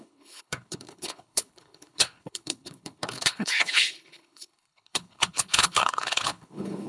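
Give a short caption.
Small magnetic balls clicking sharply as they snap together, with rattling and rubbing as slabs of them are pulled apart, slid and pressed into place.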